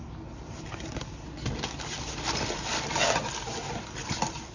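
Rustling and light tapping as a cardboard box and its packaging are handled. There is a sharp tap at the very start, and the rustling is heaviest about three seconds in.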